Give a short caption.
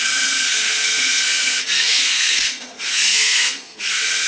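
LEGO Mindstorms NXT robot's electric drive motors and gear trains whining as it drives, cutting out briefly many times and spinning up again each time.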